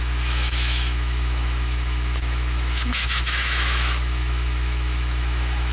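Steady low electrical hum with a few sharp computer-mouse clicks, and a short breathy hiss about three seconds in.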